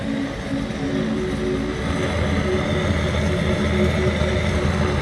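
Handheld gas torch burning steadily with a low, rushing roar, its flame jet blasting into a wood stove's firebox to light the kindling.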